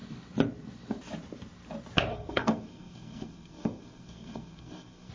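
A few light clicks and knocks as a trolling motor control board is handled and set into its metal housing and its wires are moved, the loudest about two to two and a half seconds in, over a faint steady hum.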